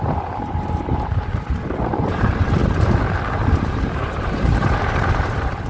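Lada car driving over a rough off-road dirt track, heard from inside the cabin: engine running and the body jolting over bumps, with wind buffeting in through the open window.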